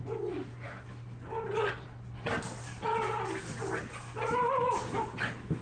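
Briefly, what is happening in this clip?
Pet dogs whimpering and barking, with many quick clicks and taps throughout.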